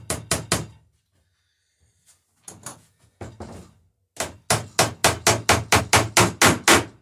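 Hammer blows riveting the lapped planking of a wooden dory: a quick group of strikes, a few scattered ones, then a fast, even run of about fifteen blows, some five a second, which are the loudest.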